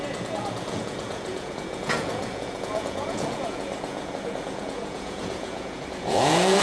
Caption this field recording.
Workers trimming a tree using a truck crane and a chainsaw. People talking in the background. Recorded with Zoom H2n (MS, on a tripod) from the rooftop of a nearby building.